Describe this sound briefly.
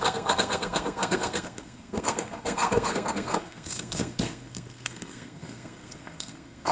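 Metal scratcher coin scraping the coating off a lottery scratch ticket: runs of quick rasping strokes with several short pauses between them.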